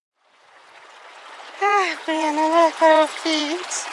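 Shallow creek water running over a pebbly bed, fading in from silence, with a high voice calling out in four drawn-out sounds from about two seconds in, louder than the water.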